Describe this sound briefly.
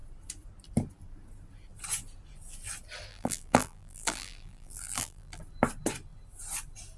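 Flour and butter being mixed by hand in a stainless steel mixing bowl: irregular clinks and knocks against the metal bowl, with short dry swishes of the flour being stirred.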